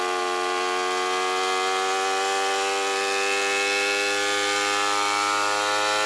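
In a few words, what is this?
motorcycle engine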